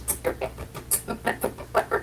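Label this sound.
animal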